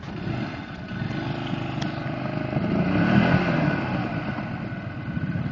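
ATV engine revving while the quad is bogged nose-down in deep water, stuck; the revs rise and get louder about halfway through, then ease off.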